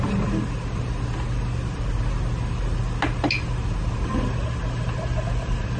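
Prusa i3 MK3S 3D printer running with a steady low hum, with a click at the start and two quick clicks about three and a half seconds in as its control knob is worked to lower the print head.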